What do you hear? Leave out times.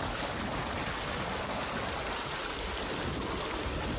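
Shallow mountain stream rushing over stones, with rain falling and gusts of wind bumping against the microphone now and then.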